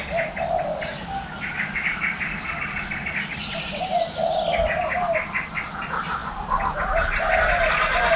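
Birds calling: groups of short, curved low notes repeating over a rapid high chirping.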